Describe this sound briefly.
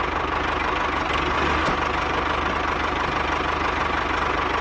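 Steady engine running with a knocking chug, like a tractor engine idling.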